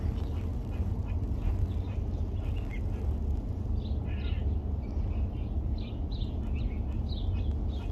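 Birds chirping in short, repeated calls that come thicker in the second half, over a steady low rumble.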